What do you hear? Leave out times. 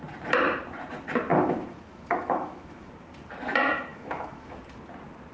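Kitchen knife chopping carrots on a thick wooden cutting board.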